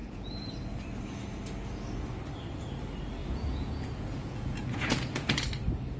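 Steady low hum of street ambience with a few short high chirps, then a cluster of clicks and knocks about four and a half seconds in as the glass shop door is pulled open and passed through.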